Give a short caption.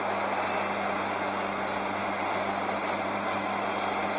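Airbus A380's Rolls-Royce Trent 972 turbofan engines running on the ground: a steady, loud rush of air with a high hiss.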